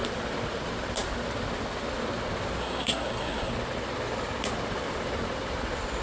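Three metal snap fasteners on a leather watch case's flap pressed shut one after another: three sharp clicks, roughly two seconds apart, over a steady background noise.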